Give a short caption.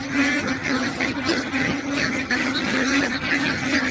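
A large flock of domestic ducks quacking continuously, many calls overlapping into a steady din.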